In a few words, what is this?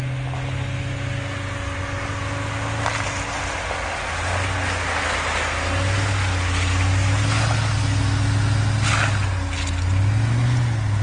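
SUV engine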